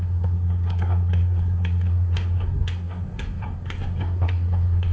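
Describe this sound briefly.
Quick runs of small light clicks from a hand screwdriver turning screws into hardware on a particleboard wardrobe door, over a steady low hum.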